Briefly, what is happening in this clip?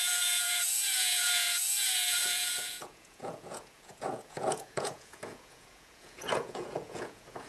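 Angle grinder with an abrasive disc cutting truck leaf-spring steel, in several loud spells of metal grinding with quiet gaps of small knocks between them.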